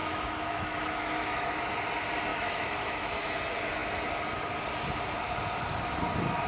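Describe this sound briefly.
Jet engines of a TAP Air Portugal Airbus airliner running at taxi power: a steady rushing noise with a fixed high whine.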